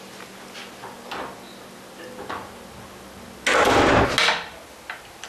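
A few faint footsteps, then a wooden interior door swung shut about three and a half seconds in: a loud rush of about a second ending in a sharp click as it closes.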